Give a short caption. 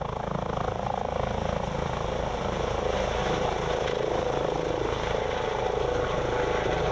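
Air ambulance helicopter lifting off and flying away.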